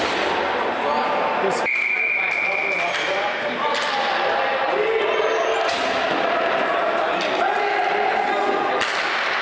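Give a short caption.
Ball hockey arena sound: players' voices and shouts echoing in the hall, with repeated knocks and slams of sticks and ball on the floor and boards.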